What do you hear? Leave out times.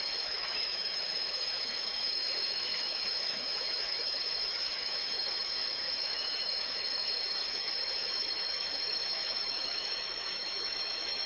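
Tropical forest insects, cicadas, droning steadily at a high pitch over a soft, even hiss.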